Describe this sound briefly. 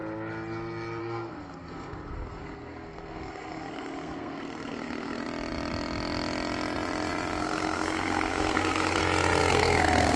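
Radio-controlled Factor 3D aerobatic model plane flying.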